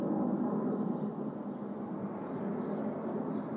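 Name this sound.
jet aircraft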